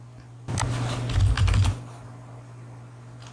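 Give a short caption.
Clicks of a computer mouse and keyboard, picked up by a desk microphone.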